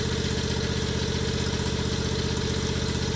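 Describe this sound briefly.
Small gasoline engine of a Snapper Pro 48 walk-behind mower, with a Trac Vac leaf vacuum mounted on it, running steadily.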